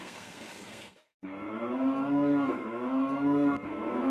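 Cow mooing: three long, low moos in a row, beginning about one and a half seconds in, with a short break between each.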